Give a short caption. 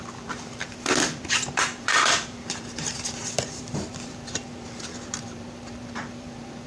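Plastic audio cassettes and their cases being handled: scattered clicks, clacks and short scrapes of hard plastic picked up and set down on a hard surface.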